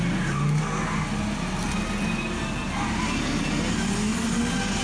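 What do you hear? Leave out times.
Loud film soundtrack playing in a 4DX cinema: a continuous deep rumble, like vehicles or engines.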